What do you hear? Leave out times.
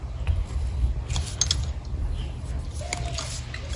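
Hand tap turned in a T-handle tap wrench, cutting threads into a drilled bolt hole in a cast engine case to take a Helicoil insert: faint scattered clicks and scraping with a few short squeaks, over a low steady hum.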